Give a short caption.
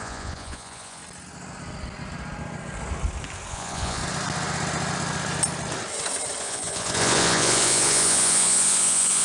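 Wood-Mizer LT15 Go sawmill's gas engine idling.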